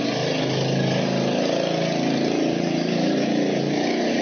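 A motor running steadily and loudly, dropping away right at the end.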